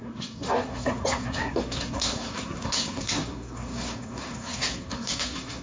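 Brittany dog moving about on a hard laminate floor: scattered light clicks of its claws, with soft panting. A short, falling whine comes right at the end.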